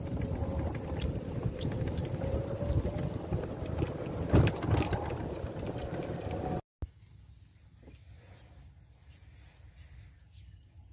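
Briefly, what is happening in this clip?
A golf cart driving along a paved cart path, heard from inside the cart: a steady rumble from the tyres and body with scattered knocks and rattles, and a faint motor whine rising slowly.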